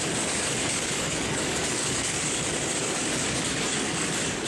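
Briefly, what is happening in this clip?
Kawasaki R188 subway train pulling out of an elevated station, its steel wheels clattering over the rail joints with a loud, steady rumble.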